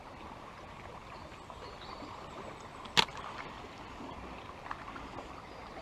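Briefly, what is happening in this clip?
A small stream running steadily over its bed.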